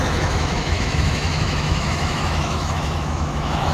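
Steady road-traffic noise: a low vehicle engine rumble and hum under a broad hiss, fading slightly over the few seconds.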